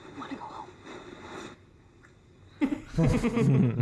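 Men laughing, soft and breathy at first, then a louder burst of laughter and speech starting about three seconds in.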